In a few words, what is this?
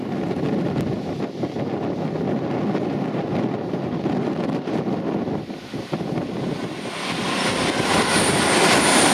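freight train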